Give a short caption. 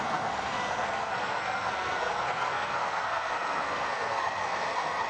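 LMS Princess Royal class four-cylinder Pacific steam locomotive No. 6201 Princess Elizabeth passing at about 75 mph with a train of coaches. The sound builds as the engine arrives.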